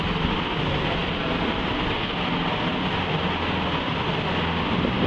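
A small engine running steadily on a yellow concrete machine, a constant low hum with no change in speed.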